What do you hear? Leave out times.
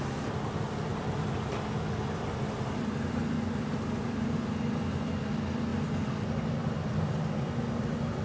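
Steady low machine hum of a commercial kitchen over the sizzle of youtiao deep-frying in oil, with a few sharp clicks of stainless-steel tongs against the fryer and rack.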